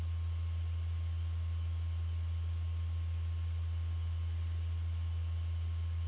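Steady low electrical hum with a faint thin higher tone above it, unchanging throughout.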